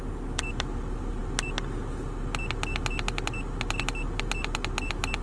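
Launch CReader 5001 OBD-II scanner's keypad beeping as its arrow button is pressed to scroll a menu: two single high beeps, then a quick run of them at about four a second, over a steady low hum.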